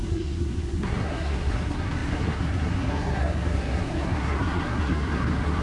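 Train running on the track through the station junction: a steady low rumble, with faint thin tones above it.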